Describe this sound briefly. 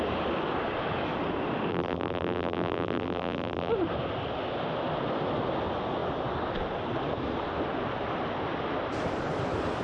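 Mountain stream rushing steadily down a smooth rock chute, an even, continuous rush of water.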